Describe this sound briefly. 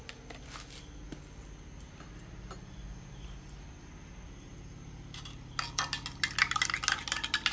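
Metal spoon stirring milk in a stainless-steel tumbler, clinking rapidly against the inside.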